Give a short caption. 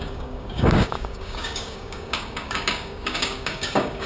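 Scattered clicks, knocks and rattles of handling around an engine test stand while the engine is off.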